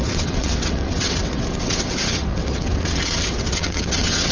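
Clear plastic protective film on a diamond painting canvas crinkling and rustling as it is smoothed flat by hand, in irregular crackles.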